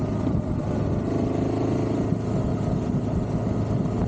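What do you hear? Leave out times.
Vehicle engine running steadily at cruising speed while riding down a road, with wind and road noise rushing over the microphone.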